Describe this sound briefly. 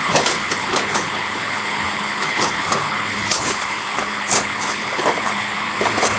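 Steady hum and roar of a lit burner-type heater.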